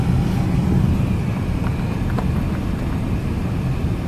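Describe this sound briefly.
Steady low rumble inside a car's cabin as it drives along a gravel road: engine and tyres on gravel, with a few faint ticks.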